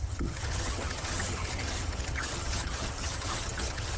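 Wind buffeting the microphone over open water, a steady low rumbling noise, with a few faint knocks about a second apart.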